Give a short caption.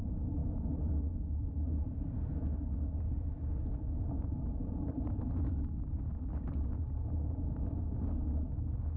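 Steady low rumble of a road bicycle rolling over pavement, picked up through a camera mounted on the bike, with a few faint ticks over it.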